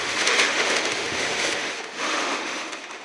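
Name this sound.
plastic sheeting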